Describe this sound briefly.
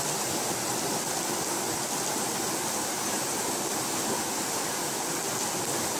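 Steady rushing of turbulent water pouring out through a concrete dam's open gates.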